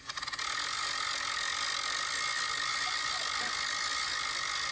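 Phone spinner-wheel app playing its spinning-wheel sound through the phone's speaker: a fast ratchet-like ticking that starts as separate clicks and quickly blurs into a steady rattle.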